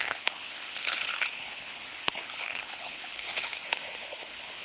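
Crunchy corn snacks, Cheetos and Flamin' Hot onion rings, being chewed close to the microphone: uneven bursts of crunching with a couple of sharp clicks.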